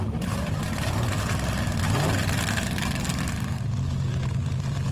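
Big lifted mud-bog truck engine running, with a quick rev up and back down about two seconds in, then a steady low engine note near the end.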